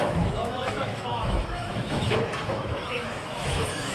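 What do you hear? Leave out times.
Several 1/10-scale electric stadium trucks with 13.5-turn brushless motors racing on an indoor carpet track. A busy, continuous mix of motor whine and tyre noise runs throughout, broken by frequent short clicks and knocks from landings and hits.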